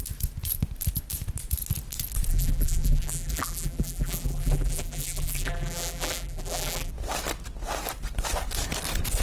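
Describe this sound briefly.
Close-miked ASMR mouth sounds and hand sounds.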